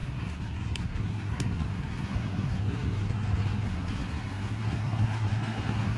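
A steady low rumble, with a few faint clicks in the first two seconds.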